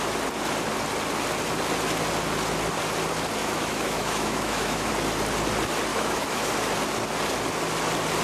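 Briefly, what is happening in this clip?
Steady rushing water and wind noise, with a faint low steady hum underneath.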